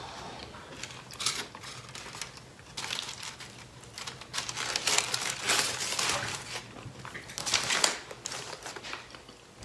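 Aluminium foil wrapper of a burrito crinkling and rustling on and off as it is handled.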